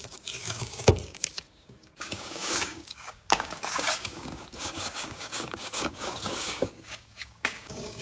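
Cardboard template and masking tape being handled against the vehicle body: irregular scraping and rubbing, a heavy thump about a second in, and a few sharp knocks.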